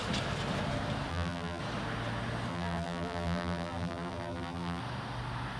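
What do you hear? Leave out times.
Road traffic crossing a railroad grade crossing: cars driving over the tracks.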